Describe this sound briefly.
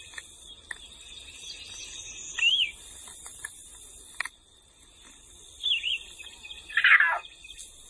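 Several short, high animal chirps spread through.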